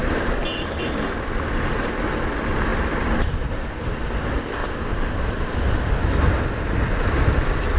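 Wind rumbling on a motorcycle-mounted camera's microphone while riding, with the motorcycle's engine and tyre noise on a rough, broken road underneath. A brief high-pitched beeping sounds about half a second in.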